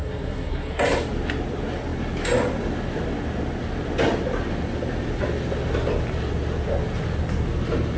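Three sharp clinks of kitchenware, about a half, two and three and a half seconds in, with a few fainter knocks between, over a steady low hum.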